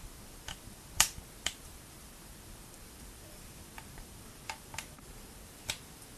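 A string of separate sharp clicks and taps, the loudest about a second in, as a pen-like tool digs pressed glitter eyeshadow out of the pans of a plastic palette.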